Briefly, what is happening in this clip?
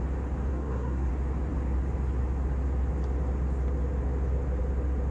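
Steady cabin noise inside an Airbus A320 in flight.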